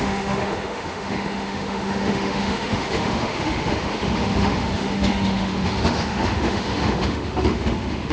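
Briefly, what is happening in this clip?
Diesel engine of a road-rail excavator running as it travels along the railway track, hauling a flat wagon and trailer across the crossing.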